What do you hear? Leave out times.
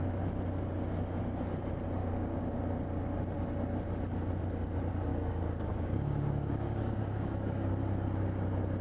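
Motorcycle engine running at road speed under a steady rush of wind and road noise.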